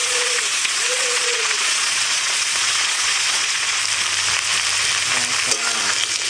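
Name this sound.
frying food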